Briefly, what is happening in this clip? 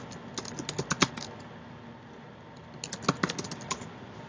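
Typing on a computer keyboard: a few short bursts of quick keystrokes with pauses between them.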